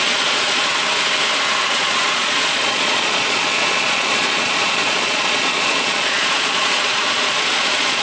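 Steady rush of air from a blower-type electric motor, with a faint high whine in the middle.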